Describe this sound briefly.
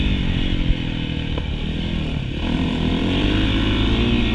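Dirt bike engine running under load, its revs rising and falling with the throttle.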